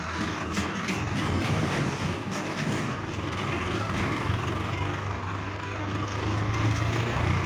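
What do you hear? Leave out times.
Tractor diesel engine running as the tractor drives along a road.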